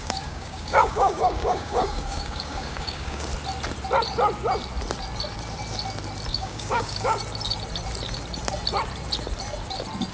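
An animal calling in short, sharp calls, in quick runs of four or five about a second in, four seconds in and seven seconds in, with single calls later.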